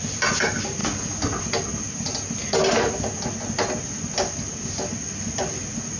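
Steel bowl of chocolate pieces, gripped by a metal pot-gripper clamp, being set down into a steel saucepan of heating water: scattered metal clinks and knocks, with a louder clatter about two and a half seconds in.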